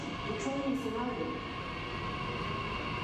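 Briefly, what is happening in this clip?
Bombardier Talent 2 (DB Class 442) electric multiple unit pulling out of an underground platform, its electric drive giving a steady whine over the running noise, which carries in the tunnel station.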